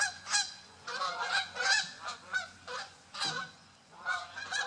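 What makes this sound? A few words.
goose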